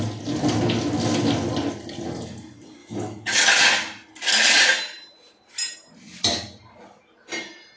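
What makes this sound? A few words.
kitchen tap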